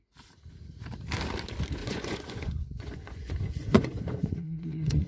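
Rustling, crinkly handling noise, loudest in the first half, with a sharp click about three and a half seconds in and a brief low hum near the end.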